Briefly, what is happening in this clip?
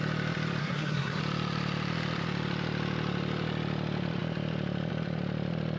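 2014 MV Agusta Rivale 800's inline three-cylinder engine idling steadily in neutral through a QD Exhaust Power-Gun aftermarket exhaust.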